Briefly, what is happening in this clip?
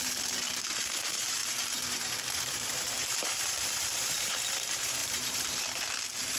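Shark upright vacuum running on carpet, sucking up small hard beads, buttons and sequins that clatter and crackle continuously through the nozzle over the steady hum of the motor.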